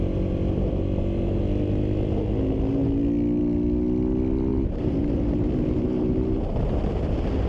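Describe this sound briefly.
KTM 690 SMC R's single-cylinder engine through a Wings aftermarket exhaust, ridden hard: it revs up again and again with rising pitch, snaps down at quick gear changes, drops back off the throttle into corners and pulls hard again.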